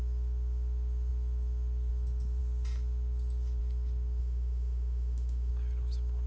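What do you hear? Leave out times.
Steady electrical mains hum with a stack of even overtones, picked up by the recording microphone. A few faint short clicks and breathy noises sit over it.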